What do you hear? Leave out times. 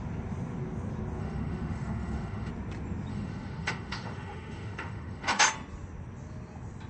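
Steel spring-assist equipment ramps, made of three-inch channel, being lifted and folded up on a trailer.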